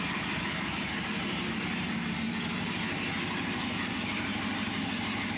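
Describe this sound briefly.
A vehicle engine running steadily: a constant low drone with an even rushing noise over it.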